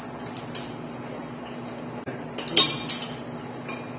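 Metal tongs clinking a few times against a small plate and a serving pan, the loudest clink a little under three seconds in, over a steady low hum.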